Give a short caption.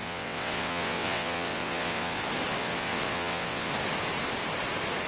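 River whitewater and a small waterfall pouring over rocks: loud, steady rushing water.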